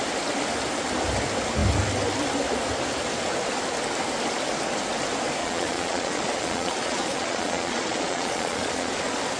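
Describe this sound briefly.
Steady rushing noise with no change in level.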